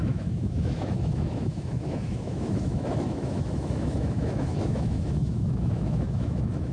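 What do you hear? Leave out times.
Wind buffeting the microphone over the steady hiss and scrape of a snowboard sliding and carving down a groomed slope, with a few louder swells of rushing noise.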